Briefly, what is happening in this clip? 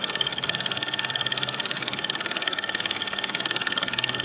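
1929 Meccano vertical-boiler model steam engine running steadily, belt-driving a Mamod WS1 workshop set.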